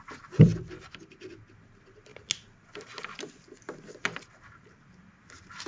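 Hands working the plastic cap of a Bosch O2 sensor splice connector shut over the wires, with rustling and a heavy thump about half a second in. Sharp clicks around two and four seconds in are the cap snapping onto its locking tabs.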